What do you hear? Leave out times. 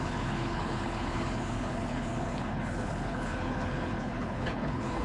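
ASV skid steer's diesel engine running steadily, heard from inside the cab as it works with loaded pallet forks, with steady whining tones that grow louder a few times.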